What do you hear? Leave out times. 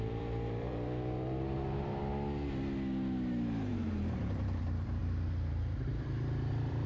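Aprilia Tuono V2's V-twin engine heard from on board, accelerating and easing off again and again.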